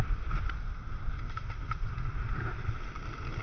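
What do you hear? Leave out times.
Wind buffeting an action camera's microphone during a fast downhill run on snow, a steady low rumble that swells a few times, with the hiss of snow sliding underfoot.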